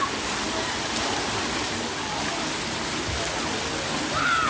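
Steady hiss and patter of water spraying from the fountain jets and play pipes of a children's splash pad, with brief high children's voices near the start and again near the end.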